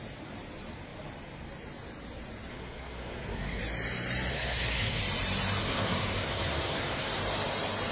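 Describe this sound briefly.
A car driving through floodwater on a street: its engine runs under a loud rush of water sprayed up by the tyres.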